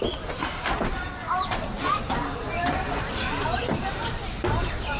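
Footsteps on wooden stairs and plank flooring: a few irregular knocks spaced about a second apart, with faint voices in the distance.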